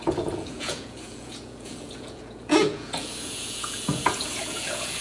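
Kitchen tap turned on about three seconds in, water running into the sink while a wooden cutting board is rinsed. A few knocks of the board come before and during the flow, the loudest just before the water starts.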